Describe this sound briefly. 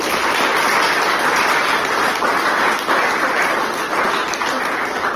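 Audience applauding.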